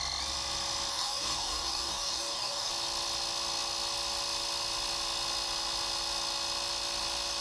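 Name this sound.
air compressor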